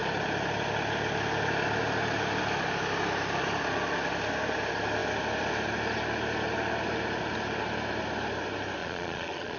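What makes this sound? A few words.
tractor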